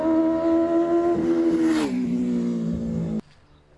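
Benelli 600i's inline-four with an SC Project exhaust, passing by at high revs: a steady high engine note that drops in pitch about two seconds in as the bike goes past, then cuts off suddenly near the end.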